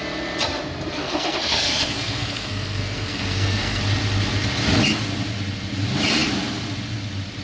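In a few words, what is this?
car engine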